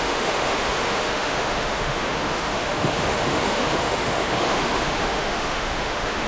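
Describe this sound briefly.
Ocean waves breaking gently on a shore.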